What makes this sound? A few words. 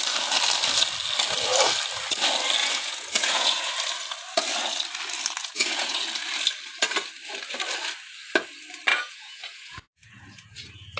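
frying pan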